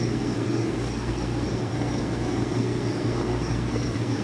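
A cricket chirping steadily, a short high chirp about three times a second, over a faint low steady hum.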